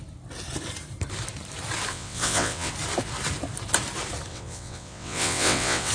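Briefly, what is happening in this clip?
Dry pumpkin leaves and vines rustling and crackling as they are handled.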